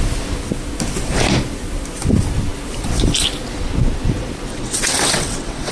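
Cardboard graphics-card box handled and turned over in the hands: scattered rustles, scrapes and soft knocks, the loudest about one and a half seconds in and again about five seconds in.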